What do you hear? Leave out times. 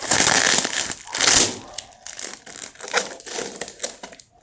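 Plastic bubble wrap being pulled off a parcel by hand, crinkling and crackling steadily.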